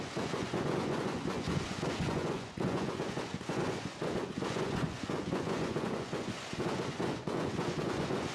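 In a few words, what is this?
fireworks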